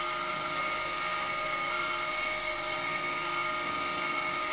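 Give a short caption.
Helicopter running steadily: a constant engine whine made of several fixed tones, with no change in speed.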